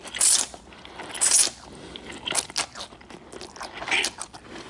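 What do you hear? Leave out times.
A person chewing mouthfuls of tuna and lemon linguine close to the microphone, with wet smacks and short crunches, and a fork scraping and clicking on the plate as it twirls the pasta.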